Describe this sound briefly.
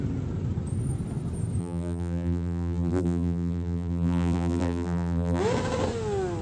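A procession of many motorcycles, with a few cars among them, running at low speed in a steady mass of engine noise.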